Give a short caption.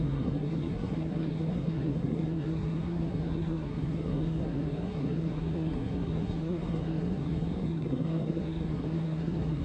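Light helicopter in cruise heard from inside the cockpit: a loud, steady drone with a faint, thin high whine above it.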